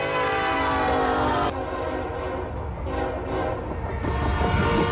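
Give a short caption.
Diesel freight locomotive air horns blowing several long blasts and a short one over the steady low rumble of the locomotives.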